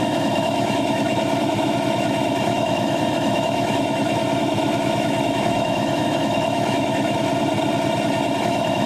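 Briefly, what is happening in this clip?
Ride-on 7½-inch gauge miniature train running steadily along its track, with an even motor drone throughout.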